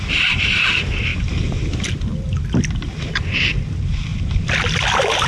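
Hooked redfish splashing and thrashing at the surface beside a kayak, with a louder stretch of splashing near the end. Low wind rumble on the microphone underneath.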